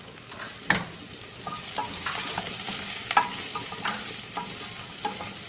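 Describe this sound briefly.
Carrots, garlic and ginger sizzling in hot coconut oil in a metal pan as they are stirred, a steady hiss with a utensil knocking and scraping against the pan many times.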